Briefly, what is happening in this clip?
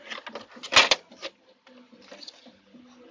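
Plastic parts of a Brother DCP-T310 inkjet printer being handled during disassembly: irregular clicks, knocks and scraping.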